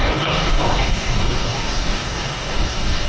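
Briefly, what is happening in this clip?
Computer keyboard keys being typed: a few faint, separate clicks.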